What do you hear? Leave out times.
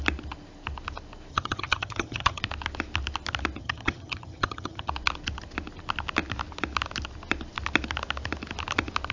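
Fast, continuous typing on an NK65 65% mechanical keyboard with lubed Gateron Milky Yellow linear switches and OEM-profile PBT keycaps, making a dense stream of keystroke clacks.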